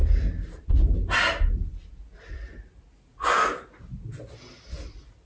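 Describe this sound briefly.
A woman breathing hard from exertion.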